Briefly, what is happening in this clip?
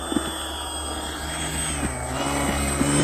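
Brushless 2212 1400kv electric motor and pusher propeller of a homebuilt foam-board RC plane whining.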